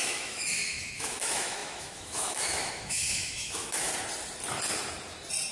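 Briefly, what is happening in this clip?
Squash rally.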